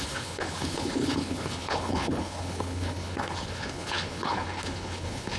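Tennis rally on a clay court: sharp racket strikes and ball bounces, four clear ones spaced about a second or a second and a half apart.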